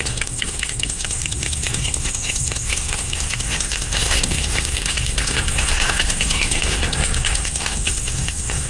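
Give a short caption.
Homemade spool tanks (rubber-band-wound thread spools with chopstick arms) ticking rapidly and evenly as they crawl, over a faint high steady hiss.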